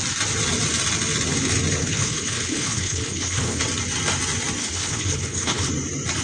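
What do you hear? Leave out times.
Steady hiss of a lit gas stove burner heating a frying pan.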